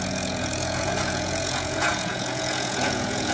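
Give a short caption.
Farm tractor engine running steadily under load while pulling a disc plough through dry field soil.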